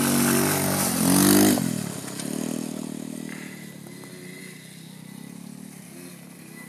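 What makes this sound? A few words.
ATV engine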